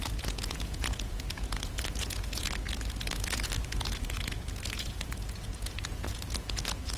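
Fire crackling in a hearth: a thin run of irregular sharp crackles and pops, several a second, over a faint hiss.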